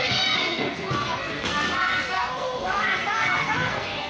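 Children shouting and calling out during a youth indoor soccer game, their voices overlapping in a large hall, with a couple of thuds from play about one and a half seconds in.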